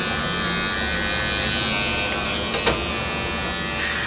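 Small cordless pet clipper buzzing steadily as it trims the fur between a cat's paw pads, with one brief click about three seconds in.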